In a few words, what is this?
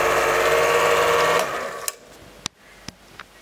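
film projector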